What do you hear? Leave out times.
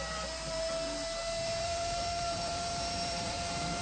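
Compact trim router spindle on a CNC router running at speed, its bit cutting an engraved design into a board: a steady high-pitched motor whine with a slight dip in pitch now and then.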